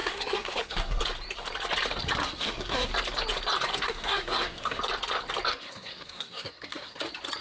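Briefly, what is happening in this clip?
Pigs eating noisily from a trough.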